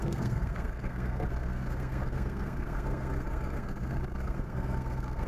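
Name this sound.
vehicle engine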